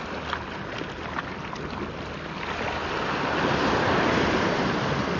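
Sea waves washing against the rocky shoreline, with wind on the microphone; the wash swells louder about halfway through as a wave surges in.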